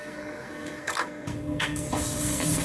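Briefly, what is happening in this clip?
Panasonic AU-65H MII professional VTR unloading a tape on eject. The transport mechanism gives a series of light clicks.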